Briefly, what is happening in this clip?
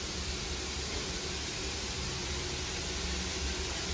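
Steam locomotive running: a steady rushing hiss with an uneven low rumble underneath.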